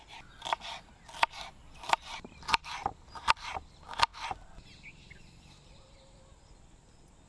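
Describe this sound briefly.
Small kitchen knife chopping capsicum and tomato on a wooden cutting board.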